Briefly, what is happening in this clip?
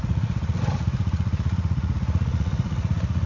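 Trials motorcycle engine running at low revs while climbing over rocks. Around it come a few short, sharp knocks and clatters of the bike striking the rocks.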